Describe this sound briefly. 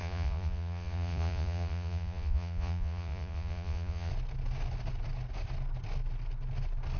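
Steady wind rush and buffeting on the microphone of a Honda Gold Wing GL1800 touring motorcycle riding at highway speed, with the bike's flat-six engine running underneath.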